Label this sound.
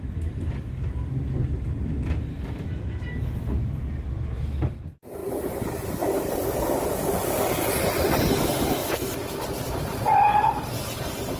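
train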